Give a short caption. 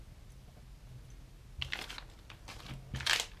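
Plastic soft-bait packets and a lure being handled, slid and set down on a wooden table: a quiet start.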